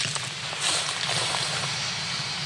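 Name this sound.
click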